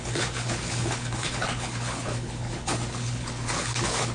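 Hands rummaging in a nylon backpack pouch: irregular rustling of fabric with light clicks and knocks of items being moved about inside, over a steady low hum.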